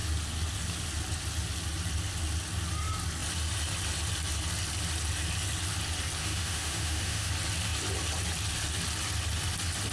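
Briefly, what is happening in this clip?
Squid in sauce simmering in an aluminium wok, a steady faint sizzle over a continuous low hum.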